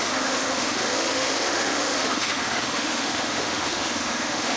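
Suzuki DR650's single-cylinder four-stroke engine running at low, fairly steady revs while riding a rocky trail, its pitch lifting slightly about a second in and then settling, over a steady hiss.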